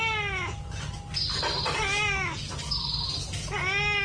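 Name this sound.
cat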